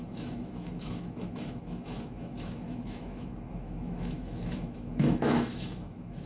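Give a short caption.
Fabric scissors snipping through cloth in a run of short, separate cuts.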